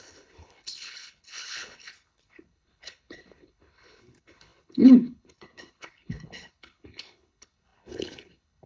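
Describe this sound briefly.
Slurping noodles and broth from a bowl of soup, with chewing and small clicks of chopsticks and spoon against the bowl.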